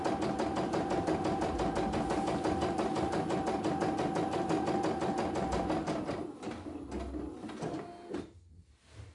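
Computerized home embroidery machine stitching a design with a fast, even mechanical rhythm. The rhythm stops about two-thirds of the way through as the design finishes, followed by a few light clicks.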